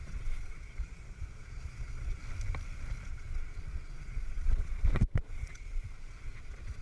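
Mountain bike rolling fast down a dirt singletrack, heard from a camera on the rider: wind buffeting the microphone and a steady rumble of tyres on dirt, with the bike rattling over the trail. Two sharp knocks stand out, one right at the start and one about five seconds in.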